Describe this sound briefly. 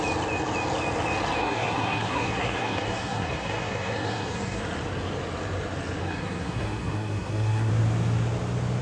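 Diesel train running through the station, a steady rumble and rolling noise.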